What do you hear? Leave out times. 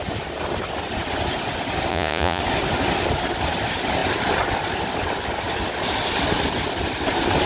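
Heavy sea surf breaking and foaming over boulders on a rocky shore, with strong wind buffeting the microphone.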